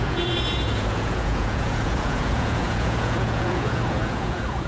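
Road traffic noise: a steady low rumble of passing vehicles, with a few faint wavering tones near the end.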